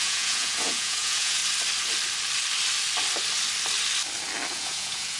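Minced beef sizzling as it fries in a non-stick frying pan, with a wooden spoon scraping and tapping as it stirs and breaks up the meat. The sizzle eases a little about three and a half seconds in.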